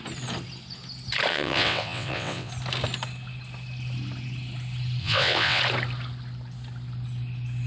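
A hooked fish thrashing and splashing at the surface beside the boat, in three bursts, the loudest about a second in, throwing water on the angler.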